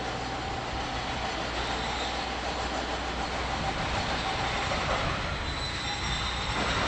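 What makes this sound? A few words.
tram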